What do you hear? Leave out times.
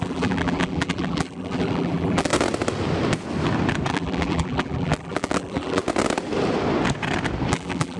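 Aerial fireworks display: shells bursting and comets launching in a dense, unbroken barrage of many overlapping sharp bangs.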